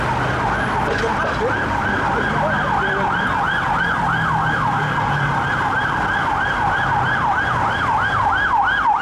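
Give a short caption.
Police car sirens on a fast yelp, sweeping rapidly up and down, with vehicle engines and traffic rumbling beneath.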